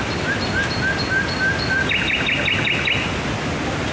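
A bird singing faintly over a steady background hiss: a row of short, soft whistled notes, then about halfway in a quick series of about six louder, sharply descending notes.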